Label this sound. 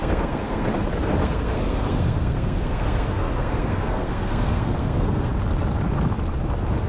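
wind noise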